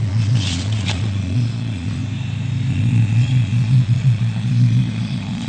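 Steady low background hum from a running machine, with a couple of faint clicks about a second in.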